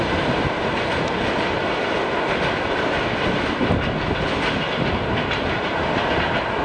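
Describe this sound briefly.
EP2K electric locomotive and its passenger coaches rolling past, the wheels clicking over the rail joints in a steady stream of clatter.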